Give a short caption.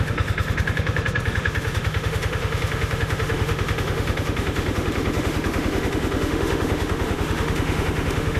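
Single-cylinder Kubota diesel engine of a Quick G1000 Boxer hand tractor running steadily under load while it churns a flooded rice paddy.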